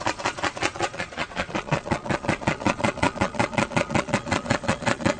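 Kia four-cylinder engine idling with a loud, fast, even knock, about eight a second, from its failed bottom end: oil consumption wore out the rod and main bearings.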